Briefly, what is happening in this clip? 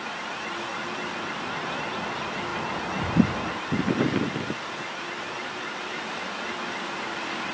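ChME3 shunting diesel locomotive approaching slowly, its six-cylinder diesel engine running with a faint steady hum that grows louder as it nears.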